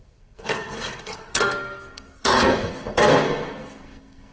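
Steel parts clanking: four sharp metal knocks, the last two the loudest, each followed by a ringing tone that fades away.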